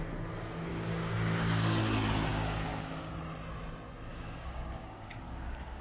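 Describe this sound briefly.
Two motor vehicles passing close by on a road.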